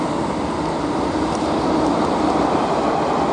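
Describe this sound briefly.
JR East E259 series Narita Express train running past.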